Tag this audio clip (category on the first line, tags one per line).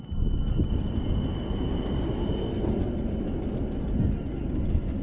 Sound effects > Vehicles
rail
tram
vehicle